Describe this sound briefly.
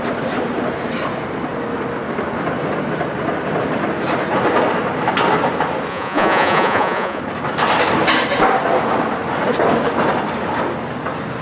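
Demolition of a steel-framed hall by a CAT 340 Next Gen long-front excavator: steady grinding and scraping of metal with frequent clanks and knocks.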